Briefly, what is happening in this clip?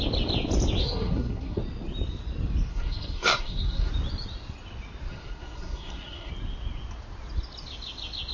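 Songbirds singing, repeating short rapid trilled phrases several times, over a low rumble.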